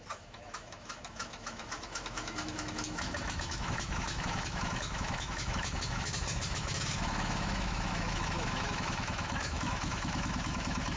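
Small Chinese single-cylinder diesel engine turning over and firing, its regular beats speeding up and growing louder over the first few seconds until it runs. It runs with a knocking 'dhak dhak', which the mechanic puts down to the injector nozzle pressure being set too high.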